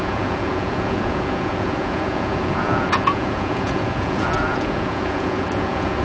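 Diesel railcar running along snow-covered track, heard from the cab: a steady engine and wheel rumble, with brief high squeals recurring every second or so and a quick run of clicks about halfway through.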